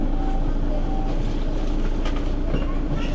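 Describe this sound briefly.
Mercedes-Benz Citaro Facelift city bus's diesel engine idling, a steady low hum.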